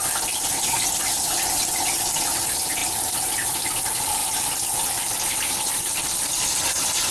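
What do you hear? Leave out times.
Hand-held shower head spraying water steadily, with scattered small drips and splashes.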